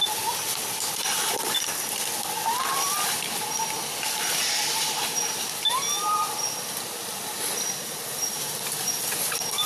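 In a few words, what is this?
monkey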